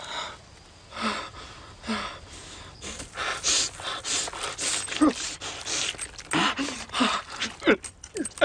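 A badly wounded person gasping for breath in ragged, irregular gasps, with short strained groans broken in among them.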